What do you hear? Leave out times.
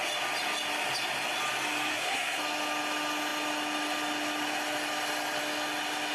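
CNC router spindle running steadily with a 4 mm bit cutting into plywood, giving a steady high tone over the cutting hiss.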